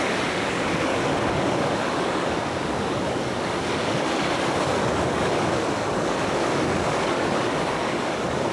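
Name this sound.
ocean waves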